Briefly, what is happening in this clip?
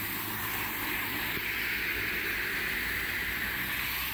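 Street traffic in the rain: a steady noise of tyres on wet road, with vehicles passing by in a few broad swells over a low rumble.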